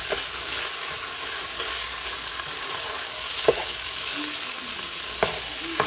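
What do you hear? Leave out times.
Vegan ground meat and onions sizzling steadily in a frying pan.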